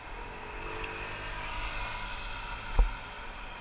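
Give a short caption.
Wind and road rumble on a bicycle-mounted camera riding through city traffic. A vehicle passes.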